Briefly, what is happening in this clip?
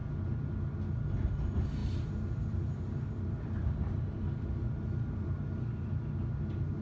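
Interior running noise of a 415 series electric multiple unit slowing to a stop: a steady low rumble.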